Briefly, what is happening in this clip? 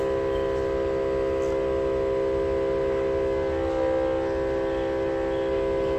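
LCD separator machine running with a steady electrical hum made of several even tones.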